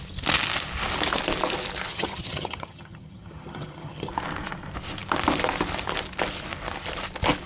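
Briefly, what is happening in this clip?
Soft, crispy freshie blocks coated in neon powder being squeezed and crushed in bare hands.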